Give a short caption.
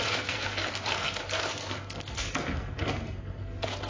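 Ice cubes clattering and clinking against each other and a plastic container as a hand rummages through them, in repeated irregular bursts of rattling with short pauses.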